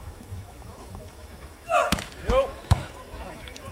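A beach volleyball struck twice by hand, two sharp slaps less than a second apart, the serve and then the receiving pass, with short shouts from the players around the first hit and a dull thud in between. The first half is quiet.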